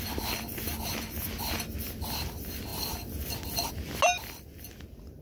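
Footsteps crunching through snow at a walking pace, about two to three steps a second, then one short, sharp, loud sound with a quickly rising pitch about three and a half seconds in, after which the steps stop.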